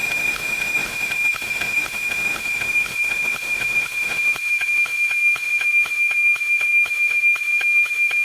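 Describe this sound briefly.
NOAA-19 weather satellite APT image signal, FM-demodulated by an RTL-SDR receiver: a steady high tone pulsing with an even, rapid ticking rhythm from the image line sync, over radio hiss. This is the signal being decoded into a picture as it is received.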